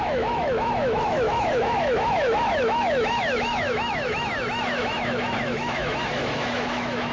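Police car sirens yelping, each rising and falling about three times a second. A second, higher siren joins about two and a half seconds in and fades out about six seconds in, over a steady low hum.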